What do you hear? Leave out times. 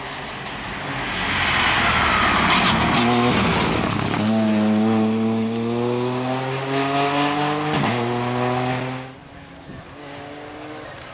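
Ford Fiesta rally car engine accelerating hard through the gears: the revs climb, drop at each upshift and climb again, several times over.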